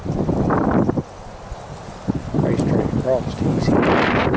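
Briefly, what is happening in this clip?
Gusting wind buffeting the microphone in swells and lulls, with dry grass and brush rustling and crackling as they are walked through.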